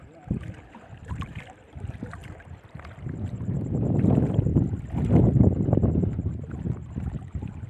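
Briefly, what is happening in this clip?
Shallow water lapping and splashing around rocks and a hand held in the water, with a few small knocks.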